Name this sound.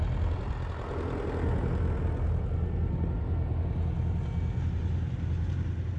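tractor engine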